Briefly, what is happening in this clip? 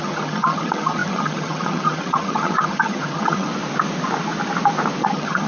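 Underwater clicks and pops from tench and bream feeding in the bottom sediment.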